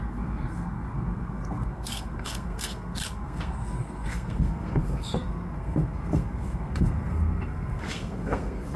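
Crisp clicking of a small hand seasoning grinder as sesame is ground over a bowl of rice. It is followed by a few soft knocks and scraping of a silicone spatula in a ceramic bowl as the rice is mixed, the loudest knock near the end.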